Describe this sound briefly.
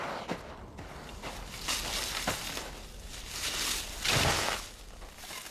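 Branches and snow rustling and crunching as leafy branches are laid over a hole in the snow. It comes with several sharp swishes and knocks.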